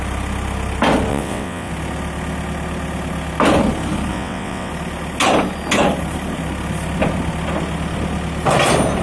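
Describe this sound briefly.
CAT 432F2 backhoe loader's diesel engine running as the machine drives and works its loader arm.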